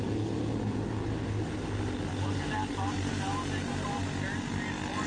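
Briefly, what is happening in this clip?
Junior sportsman racing karts' small engines running together at racing speed, a steady drone.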